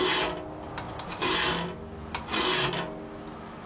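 Hand file rasping across the steel teeth of a handsaw clamped in a saw vise: three short, even strokes about a second and a quarter apart, with the blade ringing faintly after each. The dull saw is being sharpened tooth by tooth with counted file strokes.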